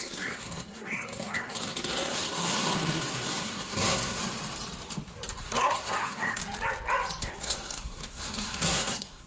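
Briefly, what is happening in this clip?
Dogs whining.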